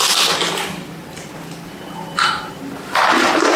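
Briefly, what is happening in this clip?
Plastic foil snack packets crinkling and rustling in irregular short bursts as they are handled and torn open, with pauses between.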